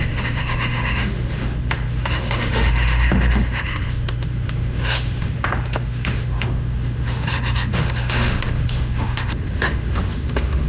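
Restaurant table clatter: short clicks and clinks of dishes, glass and cutlery, with rubbing and scraping against the table, over a steady low hum. One louder thump about three seconds in.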